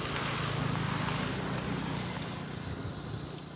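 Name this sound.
vehicle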